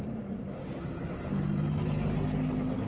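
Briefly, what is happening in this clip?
Engine of a PAZ 32054 bus, converted to run on gas, heard from inside the cabin. It idles.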